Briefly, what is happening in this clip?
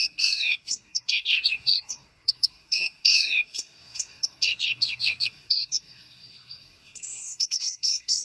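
Orange-headed thrush singing: a long run of fast, varied, high whistled phrases and trills, broken by short pauses.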